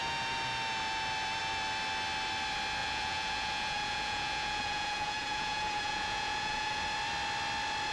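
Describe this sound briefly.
The quadcopter's four DYS 1306 brushless motors spin 3-inch Gemfan props with a high, steady whine held at a near-constant pitch, as heard through the onboard flight camera's microphone.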